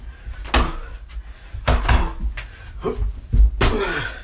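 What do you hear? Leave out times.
Irregular heavy thuds and slams from a home workout, about half a dozen sharp hits spread unevenly.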